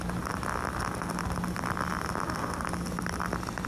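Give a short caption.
Wooden candle wick crackling as it burns: faint, irregular little pops and clicks in quick succession, over a low steady hum.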